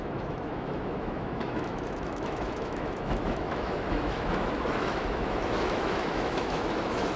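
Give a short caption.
Vintage New York subway train of St. Louis Car Co. R33 and R36 cars passing close by on an open-air track, wheels clacking over the rail joints.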